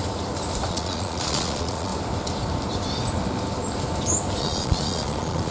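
Small songbirds giving short, high chirps, a few scattered calls and a quick run of notes near the end, over a steady low background rumble, with a brief rustle about one and a half seconds in.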